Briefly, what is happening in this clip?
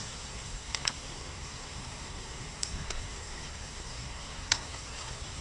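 Scattered light clicks and taps, about ten at uneven intervals, of a small Phillips screwdriver and fingers working the tiny screws out of a netbook's metal chassis plate.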